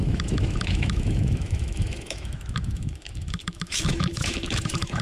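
Bicycle riding heard from a handlebar-level action camera: a low rumble of wind and tyres on the microphone that fades about halfway, with a steady run of ticks from the freewheel and the bike's rattle that grows dense near the end.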